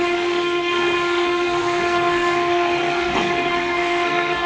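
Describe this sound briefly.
Stone CNC router's spindle running at speed, a steady whine with several overtones.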